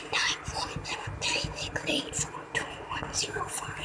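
Felt-tip marker writing digits on a whiteboard: a string of short, quiet scratchy strokes, one about every half second, with soft whispering over them.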